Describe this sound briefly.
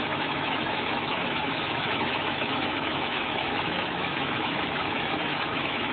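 Setas de cardo (king oyster mushrooms) simmering in their own released liquid and olive oil in a frying pan: a steady bubbling sizzle as the liquid boils off and reduces, the sign that the mushrooms are nearly done.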